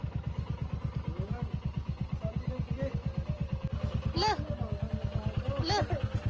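Motorcycle engine idling with an even, steady beat of about ten low pulses a second.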